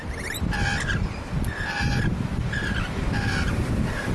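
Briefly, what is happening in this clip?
Lorikeets calling in short, harsh screeches, about a dozen spread through the stretch.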